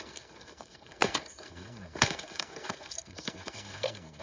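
A cardboard toy box with a plastic window being handled and opened, with rustling and several sharp knocks and clicks, the loudest about a second and two seconds in.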